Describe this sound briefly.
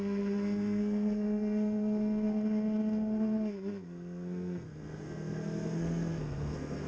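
Honda CB500 parallel-twin racing motorcycle engine at high revs, heard onboard with wind rush.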